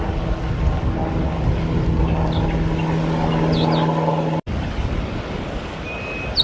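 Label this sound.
engine, bird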